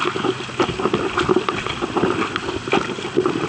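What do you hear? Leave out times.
Kayak paddle strokes, with water splashing and many small knocks and clicks. The kayak runs into a riffle, and the rush of broken water grows steadily louder.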